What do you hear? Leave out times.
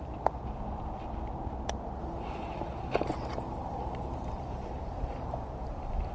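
Steady low outdoor rumble on the camera microphone, with scattered small clicks and taps from handling a baitcasting rod and reel while fishing a spinnerbait.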